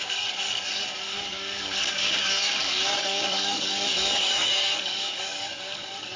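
Car engine held at high revs, its pitch wavering up and down while the car spins donuts with its wheels spinning on loose dirt. The engine and wheelspin hiss are loudest from about two to four and a half seconds in as the car swings close by, then ease off.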